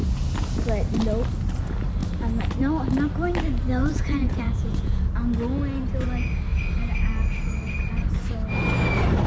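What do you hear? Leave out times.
Indistinct voices of people talking, some high-pitched, with no clear words.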